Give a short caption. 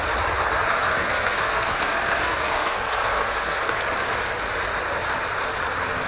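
MTH O gauge R40 model subway car running along its track, a steady rolling and motor noise heard close up from on board the moving car.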